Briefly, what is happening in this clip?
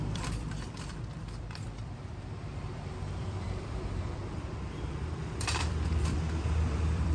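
Steel kitchen knives clinking and clattering as they are picked up and laid out.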